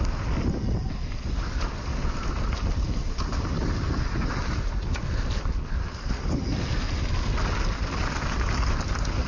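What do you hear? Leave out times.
Wind rushing over the microphone of a mountain biker's riding camera, a loud, steady rumble that swells and dips, with a few brief knocks and rattles from the bike.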